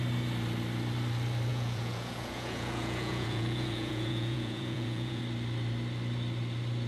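Mercedes-AMG One's 1.6-litre V6 running at a steady idle as the car creeps past at walking pace: a steady low hum that holds one pitch, with no revving.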